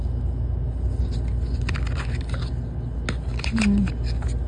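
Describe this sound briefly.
Paperboard packaging of a phone charger being handled: the cardboard insert and box rubbing and clicking in the hands.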